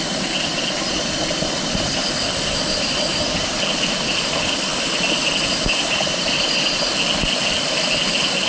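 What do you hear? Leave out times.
Steady rain falling on a flooded rice paddy.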